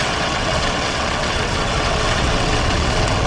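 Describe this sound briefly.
A Boeing 737-800's two CFM56-7B turbofan engines at takeoff thrust as the airliner climbs away after liftoff: a steady rushing noise with a deep rumble that grows a little louder.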